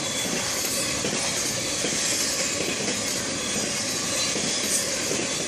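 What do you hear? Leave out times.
Cars of a long intermodal freight train, well cars and flatcars loaded with containers and trailers, rolling past close by. Steel wheels run on the rail with a steady, loud rumble and clatter, and a thin squeal runs throughout.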